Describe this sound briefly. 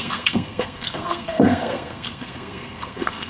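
Eating noises: lip smacks and clicks of chewing.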